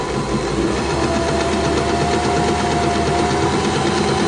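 Janome My Style 20 domestic sewing machine running steadily at constant speed, sewing a straight stitch on the stretch-stitch setting, where each stitch is made three times by going forward, back, forward.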